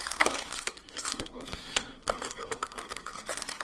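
Foil trading-card packs crinkling and rustling as they are handled and pulled from a cardboard hobby box, with many small irregular crackles and clicks.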